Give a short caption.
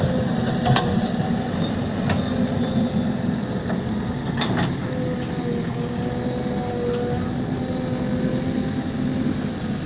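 Diesel engines of a JCB 3DX backhoe loader and a Mahindra tractor running steadily while the backhoe digs and loads soil. The engine hum dips briefly in pitch now and then.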